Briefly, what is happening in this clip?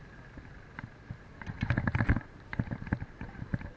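Mountain bike rolling along pavement.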